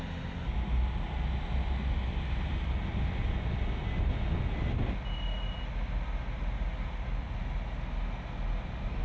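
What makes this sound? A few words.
construction machinery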